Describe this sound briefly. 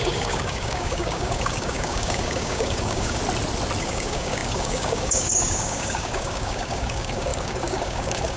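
Steady rushing sound of running water, like a stream.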